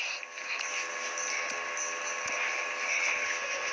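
A steady hiss of noise with a few faint steady hum tones underneath, dipping briefly about half a second in.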